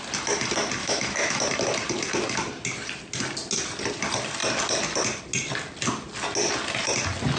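A fork clicking and scraping against a glass mixing bowl as it stirs wet minced fish with egg and chopped onion, in quick irregular strokes.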